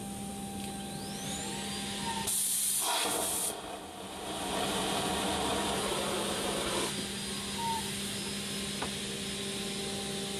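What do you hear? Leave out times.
An aircraft vacuum toilet flushing.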